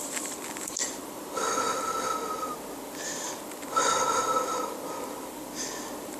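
A man breathing slowly and faintly while holding a deep stretch: three breaths about two and a half seconds apart, each with a slight whistle. A single sharp click about a second in.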